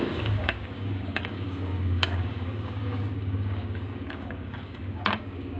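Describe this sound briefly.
Peanuts deep-frying in oil in a steel pot, bubbling and sizzling steadily as a wooden spatula stirs them, with a few sharp knocks of the spatula against the pot. A steady low hum runs underneath.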